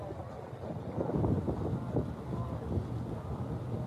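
Wind rumbling on a phone's microphone, with faint background voices.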